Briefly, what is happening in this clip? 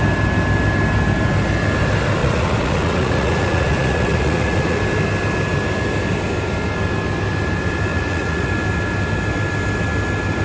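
Aérospatiale Gazelle helicopter in steady cruise flight, heard from inside the cabin: the Astazou turboshaft's steady high whine over the low, fast-pulsing drone of the rotors and a broad rush of airflow.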